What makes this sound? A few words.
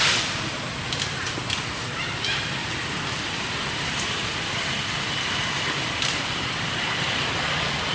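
ambience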